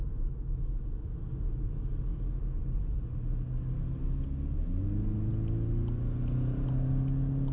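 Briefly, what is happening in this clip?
Inside the cabin of a 2021 VW Passat 2.0 TDI 122 hp.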